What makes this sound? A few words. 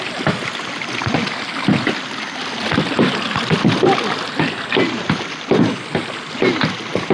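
water splash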